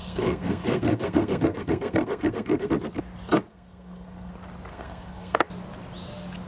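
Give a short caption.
Hand saw cutting through a pruned branch in quick back-and-forth strokes, with a few sharp knocks of wood on a wooden table.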